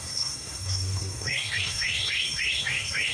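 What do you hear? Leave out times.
Insects, crickets among them, trilling steadily with a fast, even pulse of high chirps.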